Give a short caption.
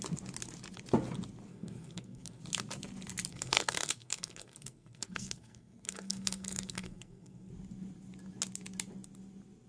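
Foil Pokémon card booster pack crinkling in the hands and being torn open.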